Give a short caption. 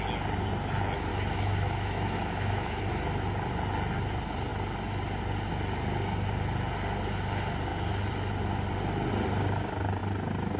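Helicopter's turbine engines and main rotor running on the ground, a steady whine and rotor drone.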